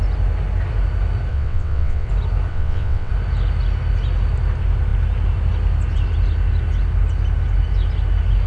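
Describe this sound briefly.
Outdoor ambience: a steady low rumble with birds calling, the calls mostly in the first part.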